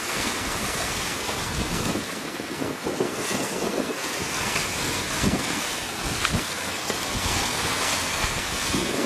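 Wind buffeting the microphone in irregular gusts that rumble low, over a steady hiss.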